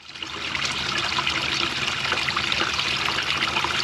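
Small backyard pond waterfall trickling steadily over stones into the pond, fading up from silence in the first half-second.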